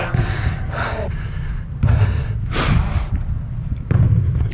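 A player breathing hard while running on artificial turf, with one sharp breath near the middle, then a sharp thud about four seconds in as a soccer ball is kicked.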